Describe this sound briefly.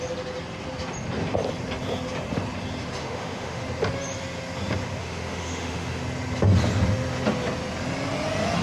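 Side-loading garbage truck working a kerbside bin round.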